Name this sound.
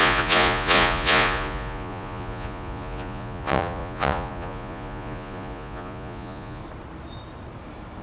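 hammer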